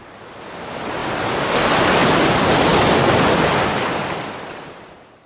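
Ocean wave breaking and rushing as white water: the noise swells over about two seconds, holds, then fades away near the end.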